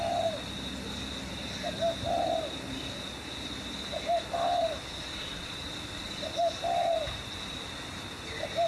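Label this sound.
dove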